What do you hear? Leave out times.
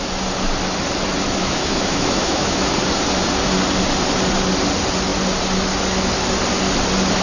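Steady rushing hiss with a constant low hum: the background noise of a large parcel-sorting warehouse's machinery.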